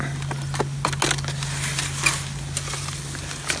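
Two sharp plastic clicks about a second apart from the spool-head lid of a corded electric string trimmer as it is pressed and snapped into place, over a faint steady low hum.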